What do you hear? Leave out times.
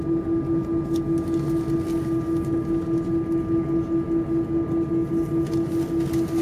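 Cabin noise inside an Airbus A320 rolling on the ground: a steady engine hum with a strong drone that pulses quickly and evenly, fainter higher tones above it, and low rumble beneath.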